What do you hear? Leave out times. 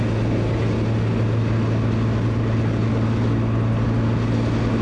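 Steady drone of a car cruising at freeway speed, heard from inside the cabin: an even low engine hum over road and tyre noise.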